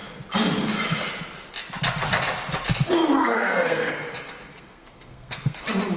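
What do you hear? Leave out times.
A man straining out loud through a heavy set on a plate-loaded chest press machine: loud grunts and forced breaths.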